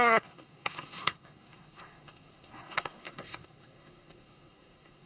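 A baby's sustained cry, cut off abruptly at the very start, then a scattered run of light clicks and taps over about four seconds.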